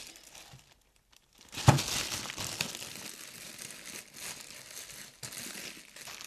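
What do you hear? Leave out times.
Clear plastic freezer bag crinkling as it is opened and filled with peeled kiwi fruit.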